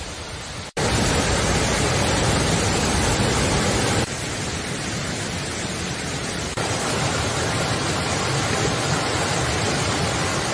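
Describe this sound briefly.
Rushing water of a rocky mountain stream cascading over small falls.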